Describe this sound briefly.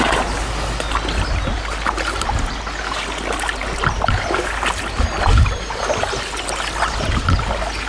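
Outdoor creek-side ambience: a steady hiss of running water, with irregular knocks and rustles close to the microphone, most of them in the first two thirds.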